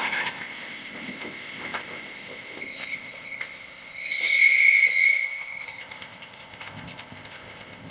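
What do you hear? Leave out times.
A pair of ED45 electric locomotives hauling a single Wamu boxcar through a rail yard, with wheels clanking over the rails.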